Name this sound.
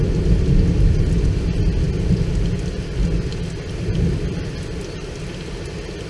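thunder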